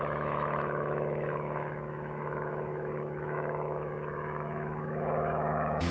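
Propeller engine of a Long-EZ homebuilt pusher light aircraft running steadily. Near the end the sound jumps suddenly to a louder, fuller engine noise.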